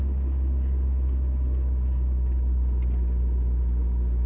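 Car's engine and road noise heard from inside the cabin while driving: a steady low rumble.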